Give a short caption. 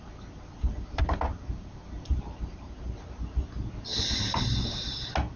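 Scattered single clicks at a computer, a handful spread through.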